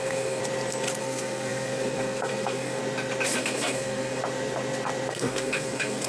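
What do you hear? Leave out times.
A steady hum with a constant tone throughout.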